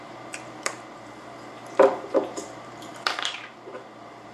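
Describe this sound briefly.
Scattered light handling noises of a takeout meal: soft squishes of a wrapped burrito and clicks and knocks against takeout containers.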